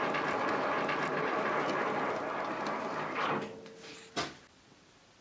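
Lathe with a polygon-turning attachment, its rotating two-tooth cutter cutting a five-pointed star into an aluminium disc: a dense scraping cutting noise that dies away about three and a half seconds in, followed by a single short click.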